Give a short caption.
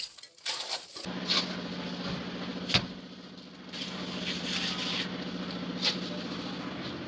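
Wet cement plaster being worked on an aerated concrete block wall.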